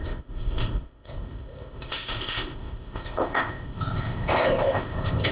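Stainless-steel kitchenware knocking and clinking as a mixer-grinder jar and steel bowl are handled on a table: several separate knocks with a short metallic ring, and a brief scrape about one and a half seconds in.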